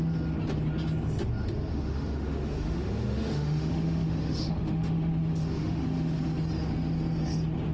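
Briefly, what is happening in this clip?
Case 621G XT wheel loader's diesel engine heard from inside the cab, revving up and settling back down again and again through its working cycles. A beeping alarm sounds in three short spells.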